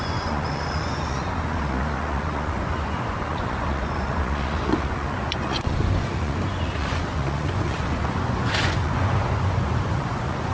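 Outdoor ambience: a steady low rumble of distant road traffic, growing a little louder about halfway through, with a few short high chirps near the start.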